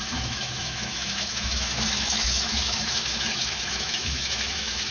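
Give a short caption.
Water rushing steadily through the pipework and valves of a micro hydropower plant, a constant hiss.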